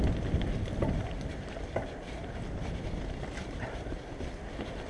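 Mountain bike rolling fast down a rocky gravel trail: tyres rumbling over the stones, with wind buffeting the microphone. Two short sharp knocks about one and two seconds in.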